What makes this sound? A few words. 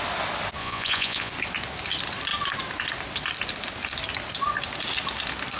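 frying food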